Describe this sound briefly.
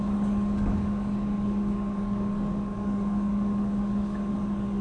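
Inside a trolleybus on the move: a steady electrical hum at one unchanging pitch from its electrical equipment, over road and tyre rumble, with a few light knocks.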